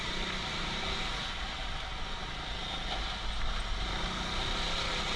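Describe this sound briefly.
Motorcycle riding at road speed: engine running with steady wind rush on the microphone.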